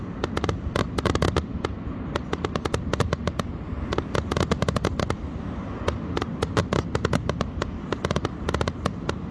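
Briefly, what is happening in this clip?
Aerial fireworks display: a rapid, continuous run of shell bursts, bangs and crackling overhead.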